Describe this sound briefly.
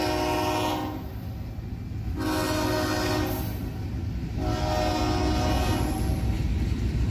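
Union Pacific diesel locomotive air horn blowing a long series of blasts of varied length, with short breaks between them, for a grade crossing. Underneath is the steady low rumble of the locomotives and the rolling freight cars.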